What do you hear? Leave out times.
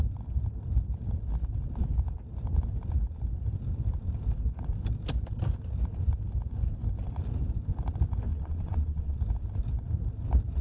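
A car driving, with a steady low rumble of road and engine noise and frequent small irregular knocks from the tyres on a rough road surface.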